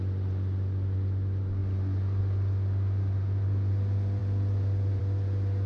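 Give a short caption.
A small boat's engine running steadily under way: an even low drone with wind and water hiss over it.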